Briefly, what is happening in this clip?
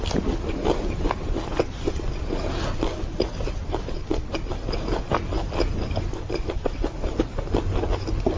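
Close-miked eating: a piece of fried sweet pastry being bitten and chewed.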